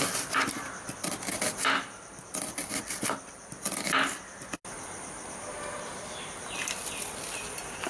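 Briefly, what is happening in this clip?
Kitchen knife slicing a red onion on a wooden cutting board.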